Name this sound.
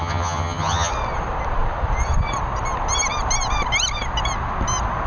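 squeaky toy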